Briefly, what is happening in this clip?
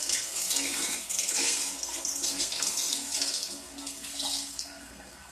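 Commercial toilet with a chrome flushometer valve flushing.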